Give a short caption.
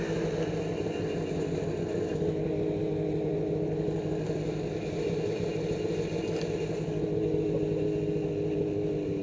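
Ski-Doo REV XP Summit snowmobile's two-stroke engine idling steadily.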